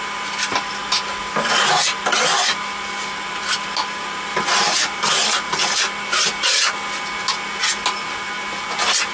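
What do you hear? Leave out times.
Trowel spreading thin-set mortar over cement board seams in many short, irregular scraping strokes, with mortar now and then scraped out of a bucket.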